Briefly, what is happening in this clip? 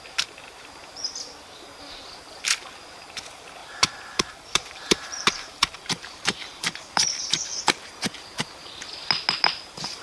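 Stone pestle pounding chillies and garlic in a stone mortar.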